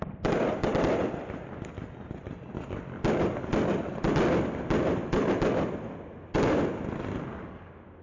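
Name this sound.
fireworks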